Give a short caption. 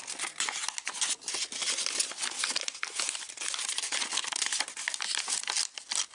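A sheet of origami paper crinkling and rustling as it is folded and creased by hand, in dense crackles.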